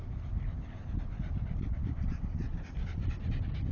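A dog panting quickly in an even rhythm, several breaths a second, over a low rumble.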